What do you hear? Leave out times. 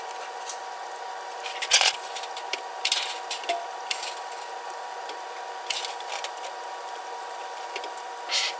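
Galvanized sheet metal being slid into and folded on a manual sheet metal brake: scattered scrapes and clicks of metal on metal.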